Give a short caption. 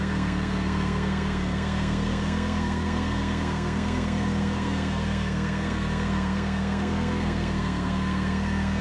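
ATV engine running under way.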